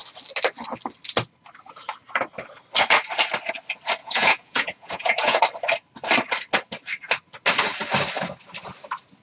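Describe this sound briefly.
Foil-wrapped trading-card packs and their cardboard box crinkling and rustling as the packs are pulled out by hand and set down.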